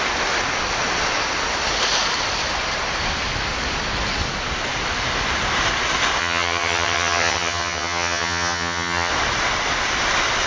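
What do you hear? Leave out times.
Ocean waves breaking and surf churning, with wind buffeting the microphone.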